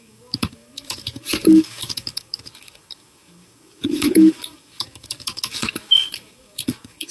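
Typing on a computer keyboard: irregular runs of key clicks, starting about half a second in, with a short pause a little past the middle.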